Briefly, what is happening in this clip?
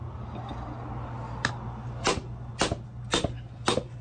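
Hammer blows on a brass drift held against a U-joint bearing cap in a driveshaft yoke, driving the cap out.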